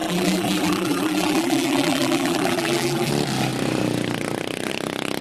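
Engines of two racing riding lawn mowers running as they pass, with a steady engine note whose pitch shifts about three seconds in.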